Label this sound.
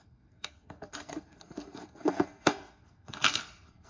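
rustling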